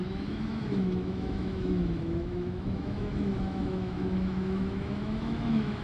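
Claas Jaguar 950 self-propelled forage harvester chopping grass for silage, with a tractor running alongside: a steady engine drone under load whose pitch wavers slightly.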